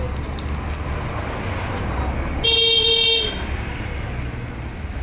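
A vehicle horn honks once, a single steady toot under a second long, about two and a half seconds in, over the low rumble of passing traffic.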